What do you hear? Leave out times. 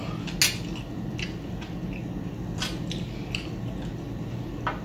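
Eating sounds as a man eats baked catfish.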